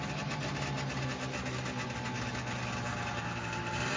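John Deere Liquidator 340 clone snowmobile's two-stroke engine running steadily under way, heard from the seat. It gets louder and hissier near the end.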